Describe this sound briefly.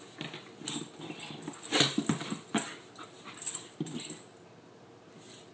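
An Akita chewing and gnawing at a small object.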